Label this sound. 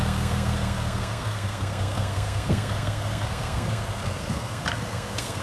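diesel engine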